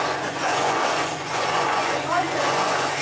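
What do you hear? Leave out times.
Whirlpool AWM5145 front-loading washing machine with its drum turning and the wet load swishing round.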